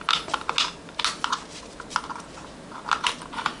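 Light plastic clicks and taps as a magnetic charging cable is handled and its USB plug is pushed into a power bank. About a dozen short scattered clicks, with more in the first second and near the end.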